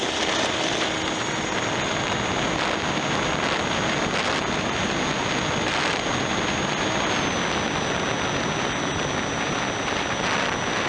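Sky Hunter RC plane's electric motor and propeller running at full throttle through takeoff and climb-out, heard from a camera mounted on the plane and heavily mixed with wind rush over the microphone. It cuts off abruptly near the end.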